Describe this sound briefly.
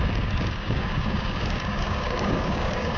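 Wind buffeting the microphone of a bicycle-mounted camera while riding, over bicycle tyres rolling on rough tarmac.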